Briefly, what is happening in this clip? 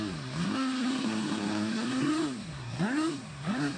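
O.S. MAX 95AX two-stroke nitro glow engine turning a wooden propeller.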